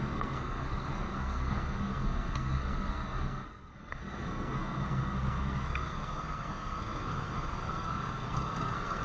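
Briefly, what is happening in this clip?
Large V-twin adventure motorcycle running steadily under way.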